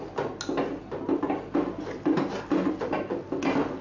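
Wire whisk scraping and knocking against the inside of a hammered metal saucepan as stiff choux-pastry dough is stirred, in quick irregular strokes of a few knocks a second.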